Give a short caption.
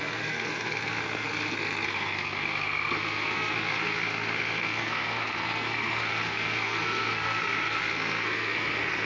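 Diesel tractor engine running steadily under load while it pulls a heavily loaded sand trolley up a sandy cut.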